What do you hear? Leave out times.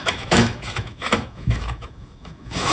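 Snap-fit clips of a Lenovo ThinkPad T16 Gen 2's plastic bottom cover clicking loose one after another as a plastic pry tool is worked along the seam, with the tool scraping and rubbing in between. The clicks are sharp and come at uneven intervals.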